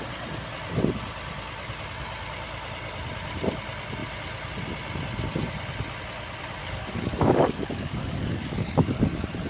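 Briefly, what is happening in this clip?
John Deere 3135 tractor's diesel engine idling steadily.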